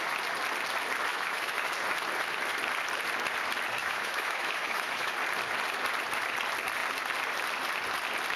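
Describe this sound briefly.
Audience applauding: a long, steady round of clapping from a large hall crowd that neither swells nor fades.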